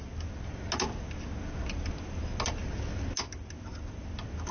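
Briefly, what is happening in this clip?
Sharp, irregular clicks and snaps from the hose and connector fittings of an EVAP canister vent valve solenoid being worked by hand.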